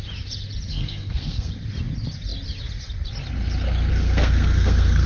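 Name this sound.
birds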